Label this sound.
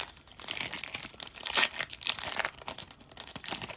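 card pack wrapper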